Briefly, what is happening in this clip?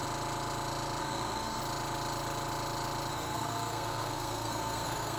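Mantus scuba-diving compressor running steadily at full pressure, its mechanical pressure relief valve open around 3300 PSI and hissing as it vents the excess air. The hiss is hard to hear over the compressor.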